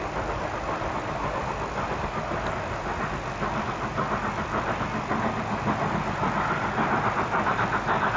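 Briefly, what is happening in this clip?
Steam locomotive working hard as it approaches.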